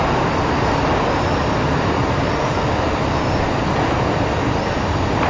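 Steady outdoor background noise: an even low rumble, with a few faint high chirps.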